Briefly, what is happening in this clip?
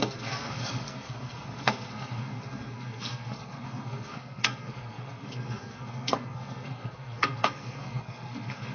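Pork ribs simmering in sauce in an uncovered pot on a gas stove.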